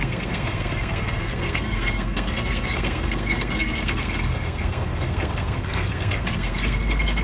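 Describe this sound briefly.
Sugarcane juice crusher running: its geared steel rollers rattle steadily over a low hum and a thin high whine as a wad of crushed cane is pressed through them again.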